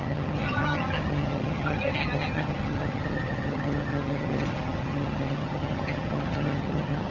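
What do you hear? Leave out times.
Vehicle engine running with road noise, heard from inside the vehicle while driving: a steady drone.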